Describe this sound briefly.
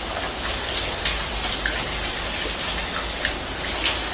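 Steady heavy rain falling, with scattered sharp drips and splashes.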